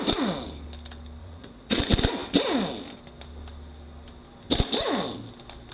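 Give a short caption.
Handheld impact wrench running off the T40 Torx bolts of a 4F27E automatic transaxle's back cover.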